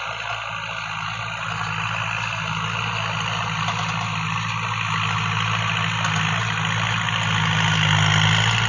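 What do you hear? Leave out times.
Kubota L5018 tractor's four-cylinder diesel engine running steadily while driving a rotary tiller through dry field soil.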